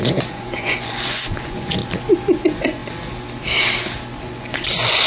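A small black-and-white bulldog giving four quick, high squeaks in a row about two seconds in, then two noisy breaths near the end.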